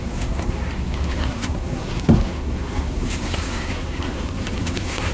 grass noises
walking on grass
ambience, field-recording, grass